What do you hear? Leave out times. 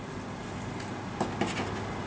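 Knife and fork clicking and scraping against a metal baking tray as a piece of cinnamon roll is cut out and lifted.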